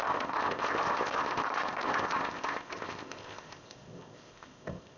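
Crowd applauding, loudest in the first couple of seconds, then thinning out and dying away by about four seconds in.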